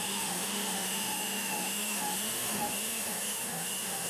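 Turbocharged diesel engine of an International Light Limited Super Stock pulling tractor running flat out under heavy load as it drags the weight sled, its pitch wavering slightly, with a steady high whine above the engine note.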